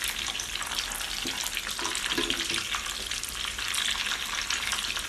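Marinated chicken pieces deep-frying in hot oil in a kadai, a steady crackling sizzle, as the pieces are turned over in the oil with a metal ladle.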